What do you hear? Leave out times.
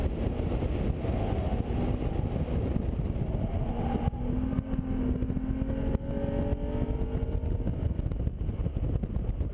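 2004 Infiniti G35 coupe's 3.5-litre V6 running hard under track driving, heard from inside the cabin over a dense roar of wind and road noise.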